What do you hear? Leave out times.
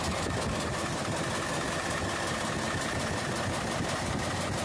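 Freshly overhauled Mitsubishi Fuso 8DC9 twin-turbo V8 diesel engine running steadily.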